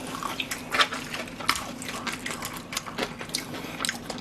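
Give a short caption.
Close-up crunching and chewing of deep-fried battered pork in soy sauce (ganjang tangsuyuk), bite after bite, with many irregular crisp crackles.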